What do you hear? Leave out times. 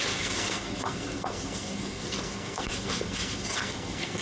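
Someone putting on and lacing up suede sneakers: soft rustling and scuffing of shoes, laces and clothing.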